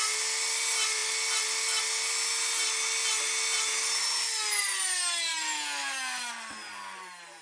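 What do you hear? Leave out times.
Handheld electric rotary tool running at high speed with a steady whine while its bit works the carved wood.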